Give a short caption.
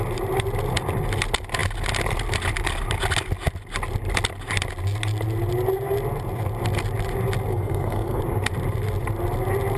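Bicycle front tyre rolling over city pavement, heard from a camera on the front fork: steady wind and road rumble with frequent small knocks and rattles from bumps.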